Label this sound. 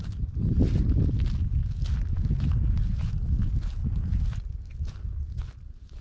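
footsteps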